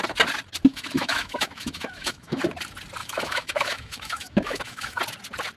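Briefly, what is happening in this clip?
Stainless-steel dishes being washed by hand: irregular clinks and clatters of metal plates, tumblers and lids knocked together and set down, with water splashing.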